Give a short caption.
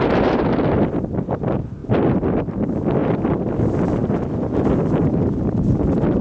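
Wind buffeting the microphone: a loud, gusty rumble, with irregular crunching of footsteps on packed snow as the camera operator walks.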